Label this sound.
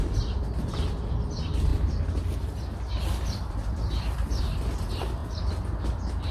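sparrow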